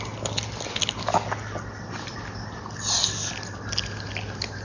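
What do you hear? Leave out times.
Small dog (Maltese) gnawing and chewing a dog chew, with irregular wet clicks and crunches from its teeth.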